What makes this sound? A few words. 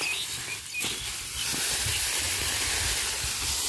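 rice straw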